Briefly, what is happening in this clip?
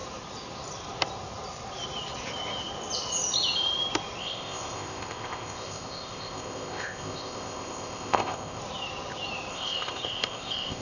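Outdoor ambience: small birds chirping and calling over a steady background hum.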